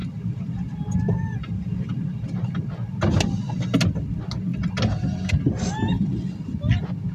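Low, steady rumble of an idling vehicle, with a few short falling chirps and scattered sharp clicks, a cluster of them a little past the middle.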